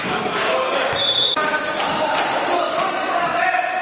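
Indoor mini-football match in a gym hall: the ball bouncing and being kicked, with players calling out, all echoing in the large room.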